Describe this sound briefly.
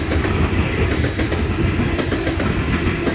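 Loaded coal cars of a freight train rolling past on the nearest track: a steady, loud noise of steel wheels running on the rails.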